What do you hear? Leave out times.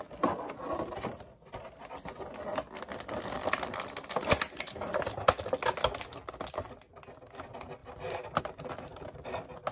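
Small plastic Mega Construx minifigure and its parts being handled: rapid, irregular clicking and rustling.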